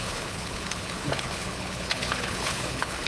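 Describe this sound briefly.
Fully involved garage fire burning.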